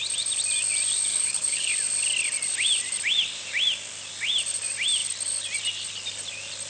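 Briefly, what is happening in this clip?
Birds chirping and calling in many short, quick notes over a low steady hum.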